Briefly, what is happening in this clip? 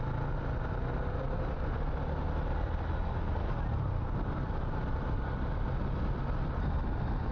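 Motorcycle engine running while riding.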